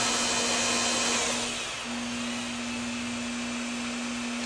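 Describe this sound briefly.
Smithy combination lathe-mill running with a steady motor hum.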